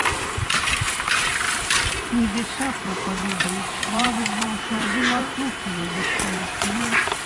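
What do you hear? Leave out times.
Potatoes being gathered by hand from loose soil, with irregular sharp knocks as they are tossed into a metal bucket. Faint women's voices talk in the background.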